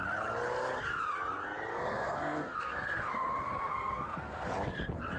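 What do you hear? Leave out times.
BMW engine heard from inside the cabin, revving up through the gears, its pitch climbing and dropping back with each shift.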